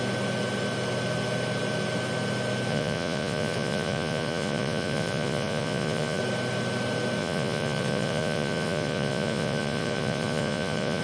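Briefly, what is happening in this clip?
Filament extrusion line with its spool winder running in auto mode: a steady motor hum with a constant high whine on top, unchanging throughout.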